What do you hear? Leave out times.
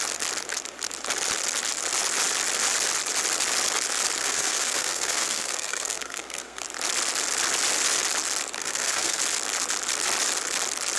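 Shark Lift-Away DuoClean upright vacuum running steadily with a loud, high hiss while it sucks up a spill of confetti from a hard floor, the pieces crackling and rattling as they are drawn into the clear dust cup.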